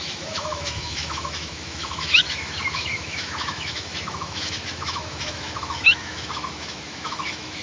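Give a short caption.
Birds calling.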